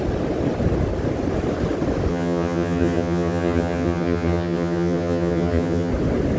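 Ocean surf breaking on a sandy beach, a steady wash of waves, with wind buffeting the microphone in brief low gusts.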